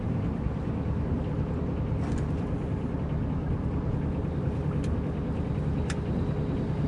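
Small canal tour boat's engine running steadily under way, with three sharp clicks.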